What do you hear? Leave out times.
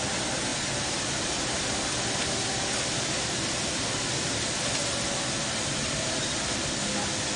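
Steady rumble and hiss of a Central Link light rail car running at speed, heard from inside the car.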